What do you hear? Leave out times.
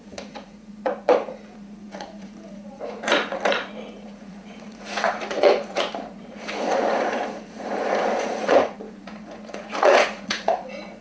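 A screwdriver turning a screw into a metal lock block on an aluminium sliding-door track, with small ticks.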